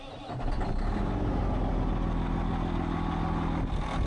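Detroit Diesel Series 60 inline-six diesel in a Peterbilt 389 starting up: it catches and comes up to full volume within the first second, then runs at a steady idle.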